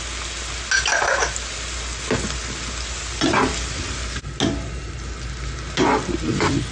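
Sliced onions, green peppers and cherry tomatoes sizzling softly in a nonstick frying pan while a wooden spatula stirs them, its strokes scraping the pan about once a second.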